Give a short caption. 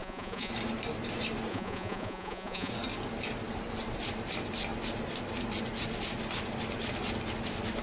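A vegetable being grated by hand on a grater: runs of quick scraping strokes in several bursts.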